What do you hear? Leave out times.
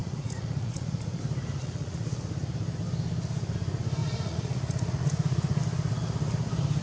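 A motor engine running steadily, gradually growing louder.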